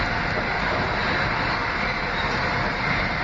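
New York City subway train approaching along the track into the station: a steady noise of wheels running on the rails.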